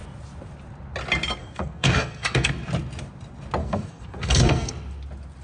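A 2000 Chevy Malibu's right front CV drive axle is worked free of the transaxle by hand, with irregular metal clunks and scrapes. The loudest is a heavy thud about four and a half seconds in.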